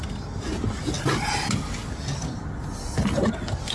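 Two sharp knocks a little under half a second apart, then a few softer knocks and rustles near the end as the phone camera is picked up and handled.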